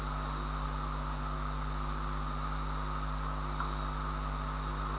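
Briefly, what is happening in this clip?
Steady faint hiss with a low electrical hum: the background noise floor of the recording, with no other sound.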